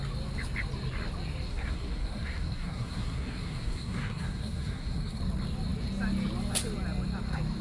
Hsichih, New Taipei City - An old man with a duck
Early in the morning a group of elderly people in the lake, Being fed the ducks on the lake, Binaural recordings